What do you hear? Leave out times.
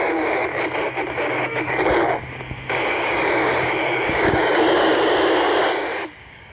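VHF FM radio receiver hissing with open-squelch static while tuned for the International Space Station's downlink, no voice coming through yet.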